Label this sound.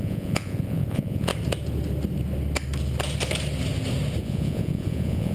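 airsoft gun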